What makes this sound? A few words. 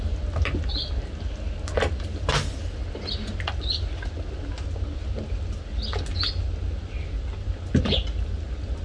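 food splashing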